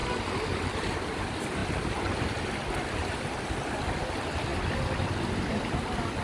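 Shallow river water rushing over stones and small drops: a steady wash of noise, with wind rumbling on the microphone underneath.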